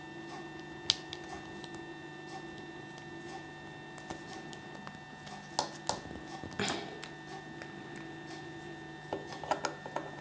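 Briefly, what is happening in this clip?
Small plastic Kinder Surprise toy figures being handled by fingers, giving scattered light clicks and taps.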